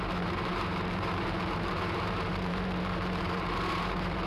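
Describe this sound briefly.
Engine of a snow-plowing vehicle running loud and steady under load, close to the microphone, with the rushing hiss of snow being pushed and thrown.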